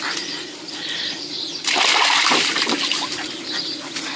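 Dogs scuffling through leafy garden shrubs, with a short loud burst of rustling about two seconds in.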